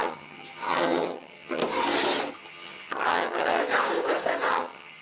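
Metal ladle scraping around the bottom of an aluminium pot as chickpeas in a thick masala are stirred and fried, in repeated strokes of about a second with short gaps between.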